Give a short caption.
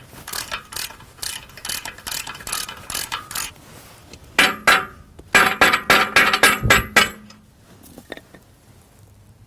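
A tap being turned by hand with a T-handle tap wrench into a steel pipe fitting.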